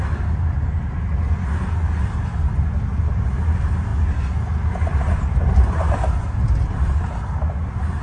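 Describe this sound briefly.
Steady low road rumble of a car cruising at highway speed, heard from inside the cabin.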